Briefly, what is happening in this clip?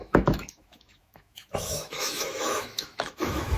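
Close-miked eating sounds.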